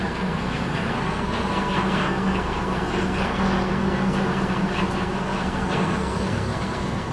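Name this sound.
boat engine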